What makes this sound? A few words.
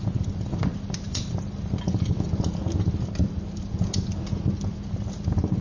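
fire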